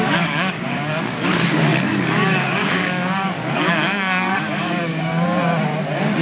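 Several MX2-class motocross bikes revving hard as they ride through a dirt corner and up a climb. Their engine notes overlap, each one's pitch rising and falling with the throttle.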